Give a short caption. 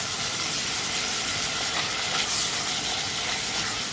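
Minced beef frying with diced onion in oil in a non-stick pot.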